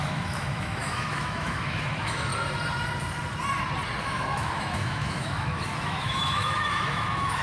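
Busy din of a multi-court volleyball hall: many players' and spectators' voices mixed with repeated thuds of balls bouncing and being hit on the courts, all carried by the large hall.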